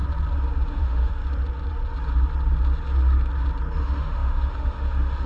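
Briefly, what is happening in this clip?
Wind rushing and buffeting over the microphone of a camera mounted on a hang glider's wing in flight: a loud, steady, heavy low rumble with a faint steady whistle above it.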